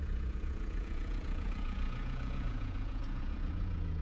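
A vehicle engine running steadily at low revs, its pitch stepping up and down a couple of times.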